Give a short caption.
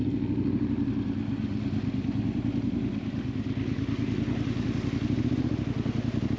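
Dual-sport motorcycle engine running at a steady, moderate pace on the rider's own bike, with no big revs.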